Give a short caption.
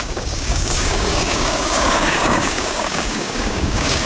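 Wind rushing over the microphone of a camera carried by a moving snowboarder, a loud low rumble, with the snowboard's edges scraping and hissing over packed, groomed snow in repeated surges as it carves turns.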